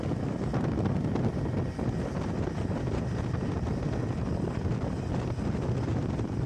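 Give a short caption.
Yamaha 150 outboard motor running steadily at speed, a constant low hum under heavy wind rushing over the microphone.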